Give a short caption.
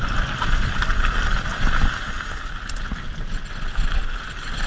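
Mountain bike riding fast down a rough, dry dirt trail: wind buffeting the microphone over the rolling of knobby tyres on dirt and stones, with a few sharp clicks and rattles from the bike.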